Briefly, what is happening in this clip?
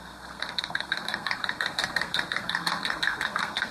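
Cornstarch-thickened curry sauce boiling in a wok.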